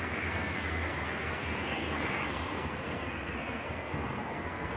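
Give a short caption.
Outdoor road ambience.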